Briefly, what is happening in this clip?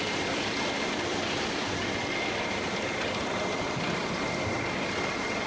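Pouch packing line running: conveyors and drive machinery give a steady mechanical din with a constant high whine and a few scattered knocks.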